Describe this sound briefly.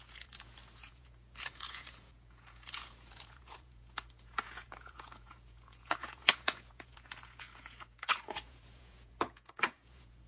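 Clear slime packed with large glittery beads being pressed and pulled apart by hand: a run of irregular short crackles and sticky tearing sounds as the slime stretches and the beads shift.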